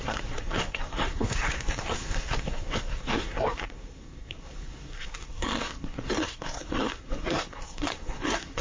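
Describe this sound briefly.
Ice coated in matcha powder being bitten and chewed.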